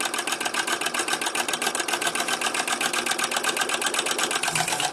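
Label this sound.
Stirling engine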